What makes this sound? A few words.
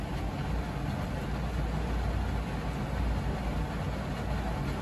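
gas burner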